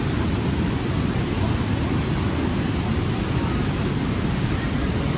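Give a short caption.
Steady rushing roar of a nearby waterfall, loud and unbroken.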